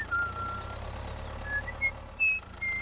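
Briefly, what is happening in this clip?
Tractor engine running steadily with a low rumble.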